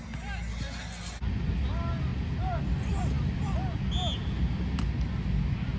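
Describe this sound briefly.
Football practice field ambience: scattered distant shouts and calls from players and coaches over a steady low rumble.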